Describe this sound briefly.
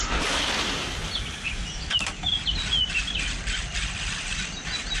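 Small birds chirping and singing.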